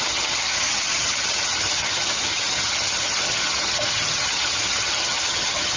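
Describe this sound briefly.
Bacon lardons sizzling in hot fat in a frying pan, a steady hiss.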